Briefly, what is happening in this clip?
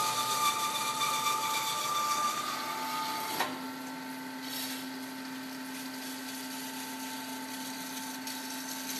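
Bomar Individual 510/330 GA horizontal metal-cutting bandsaw running, its blade sawing through a clamped metal round bar with a steady whine over a hiss.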